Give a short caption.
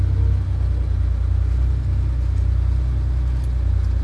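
A sports car driving, its engine a steady low rumble.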